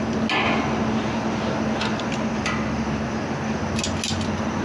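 Metal spatula scraping and clinking on the hot steel top of a Blackstone griddle while spreading seasoning oil. There is one loud clink about half a second in and two sharp clicks near four seconds, over a steady low hum.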